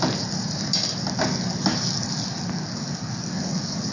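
Green chillies sizzling in oil in a coated frying pan, with a spatula scraping and knocking against the pan a few times as they are stirred; the sharpest knock comes about a second in.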